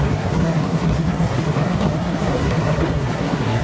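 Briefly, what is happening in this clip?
Automatic car-wash spray drenching a car, heard from inside the cabin: a steady rush of water on the windshield and body, with a low hum underneath.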